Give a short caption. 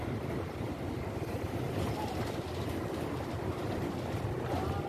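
Steady low rumble of a moving vehicle.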